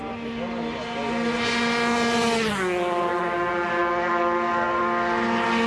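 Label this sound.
motorcycle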